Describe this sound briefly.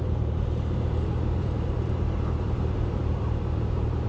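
Steady drone of a Cessna 180's six-cylinder piston engine and propeller in cruise flight, heard from inside the cabin as a deep, even hum with airflow hiss over it.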